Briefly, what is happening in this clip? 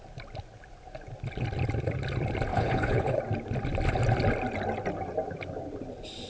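Scuba diver breathing through a regulator, heard underwater: each breath is a short hiss on the inhale.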